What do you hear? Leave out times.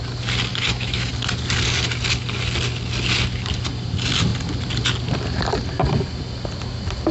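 Raccoons eating spilled food on wooden boards: irregular crunching and clicking, some of it in quick clusters.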